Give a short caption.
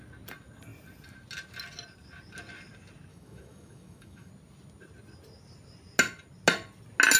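Claw hammer striking a rusty roller chain that rests on a steel disc.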